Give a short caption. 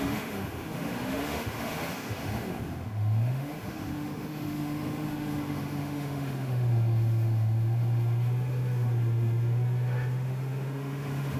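Rock-crawler Jeep's engine idling low with a couple of short blips.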